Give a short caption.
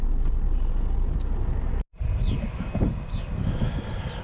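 Steady low rumble of a car's engine and tyres heard from inside the cabin as it rolls slowly through a parking lot.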